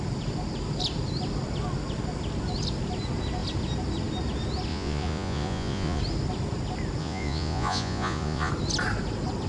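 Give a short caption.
Outdoor ambience with a steady low rumble.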